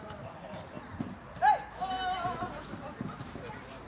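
Players' shouts on a futsal court: one loud, short call a little under two seconds in, followed at once by a longer held call, with a few thuds of play in between.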